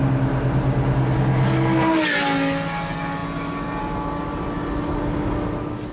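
A vehicle's engine running while driving at road speed. Its steady note drops in pitch about one and a half seconds in, as if shifting up, then holds lower and fades near the end.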